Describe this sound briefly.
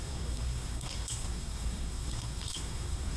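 A dozen or so faint, irregular clicks of small plastic Digi-Block ones-blocks being picked up and packed into a block-of-ten container.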